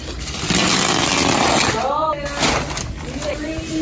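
Plastic wrapping film on a roll of artificial turf being torn and rustled for about a second, loudly. A brief wavering pitched call follows, then a held tone near the end.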